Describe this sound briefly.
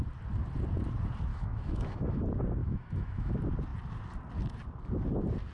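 Wind buffeting the camera microphone with an uneven low rumble that rises and falls.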